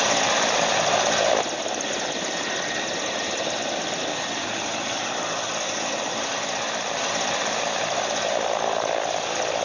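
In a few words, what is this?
helicopter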